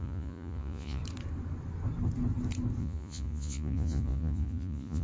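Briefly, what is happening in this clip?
Moving car heard from inside the cabin: a steady low rumble of engine and tyres on the road.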